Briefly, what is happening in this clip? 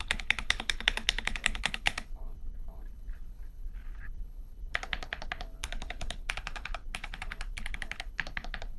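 Fast typing on stock Akko 75B Plus mechanical keyboards: first the black board with Jelly Black linear switches, later the white board with Jelly Purple tactile switches. A steady stream of key clacks.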